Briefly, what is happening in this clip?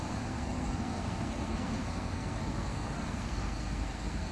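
Road traffic passing on a roundabout: a steady mix of engine and tyre noise from cars and vans, heaviest in the low rumble.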